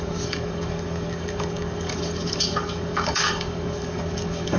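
Small clicks and ticks of a plastic parking-light bulb socket and its wiring harness being handled, the sharpest a couple of clicks about three seconds in, over a faint steady hum.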